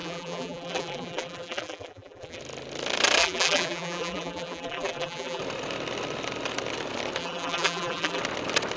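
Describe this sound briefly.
Honda TRX420 quad's single-cylinder four-stroke engine running as the ATV rides across snow, under a dense rushing noise. The sound starts quiet and grows steadily louder as the quad picks up speed.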